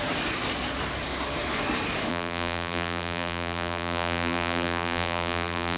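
Bottled-water packing line running: steady mechanical noise from the shrink-wrap tunnel and its wire-mesh chain conveyor carrying film-wrapped bottle packs, with a steady high hiss over it.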